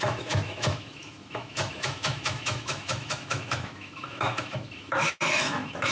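Kitchen knife chopping sweet potato leaves on a wooden cutting board: a run of quick knocks, a few a second, then a louder cluster of knocks and scraping near the end as the chopped greens are gathered up.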